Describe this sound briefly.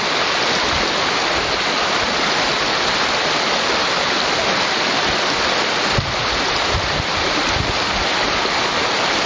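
Small creek rushing and babbling steadily.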